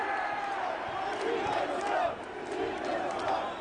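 A large concert crowd shouting and cheering, many voices at once and loud throughout.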